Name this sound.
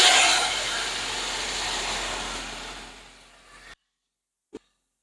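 sizzling pan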